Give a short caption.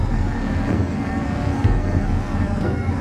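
Steady rumble of a moving car, engine and road noise, with faint sustained tones above it.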